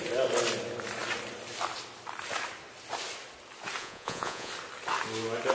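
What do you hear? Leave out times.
Footsteps on a gravel path inside a stone-lined railroad tunnel, at a steady walking pace.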